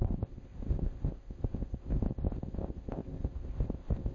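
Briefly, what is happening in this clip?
Wind buffeting the microphone: a continuous low, gusty rumble with irregular thumps, and no steady pitch.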